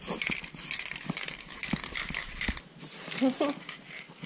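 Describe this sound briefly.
Someone climbing stairs: irregular footsteps, clothing rubbing on the microphone and heavy breathing, with some muffled talk.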